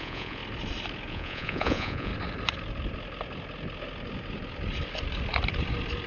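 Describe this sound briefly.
Dually pickup truck engine idling steadily, with scattered sharp knocks and bumps close by.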